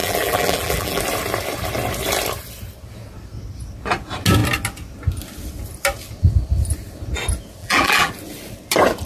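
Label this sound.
pouring water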